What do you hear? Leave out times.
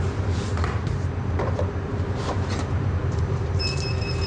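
Steady low hum of kitchen machinery, with scattered knocks and clicks as a long knife is pressed down through a square pizza onto a stainless-steel counter.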